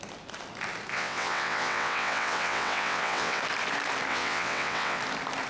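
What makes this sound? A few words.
applause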